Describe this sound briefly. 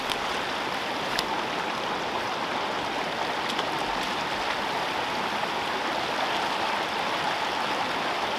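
Small freestone mountain stream running over rocks: a steady rush and gurgle of water.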